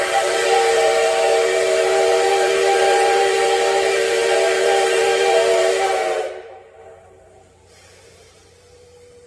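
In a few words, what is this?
steam whistle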